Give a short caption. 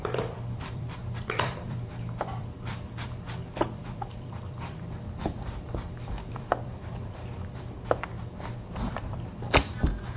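A kitten bumping and rubbing against a knocked-over camera and its microphone: irregular small clicks, taps and scrapes.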